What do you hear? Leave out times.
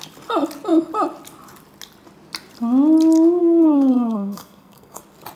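Mouth noises of eating crispy pata (deep-fried pork knuckle): chewing with small crunchy clicks.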